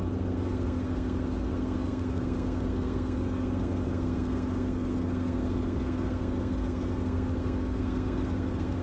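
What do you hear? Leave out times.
Enstrom helicopter in flight: the steady, unchanging drone of its engine and rotor, a constant hum with no rise or fall.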